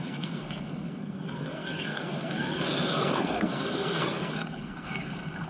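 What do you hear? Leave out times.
Traxxas TRX-4 RC crawler driving through a shallow rocky creek over running water, with splashing and scattered knocks from the truck on the rocks.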